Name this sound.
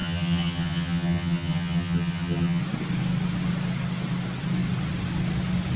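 insect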